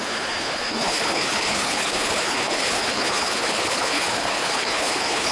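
Rushing water of a mountain stream: a steady, even hiss of flowing water that grows a little brighter about half a second in, with a thin, steady high tone over it.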